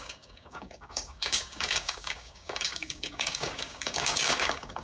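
Plastic coffee bag crinkling as it is opened by hand, with scattered crackles and a louder crinkle about four seconds in.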